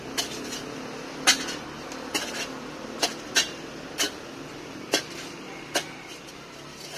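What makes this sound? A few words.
shovel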